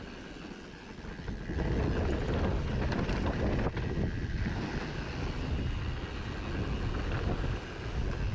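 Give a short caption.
Commencal Supreme DH29 downhill mountain bike descending a loose gravel trail.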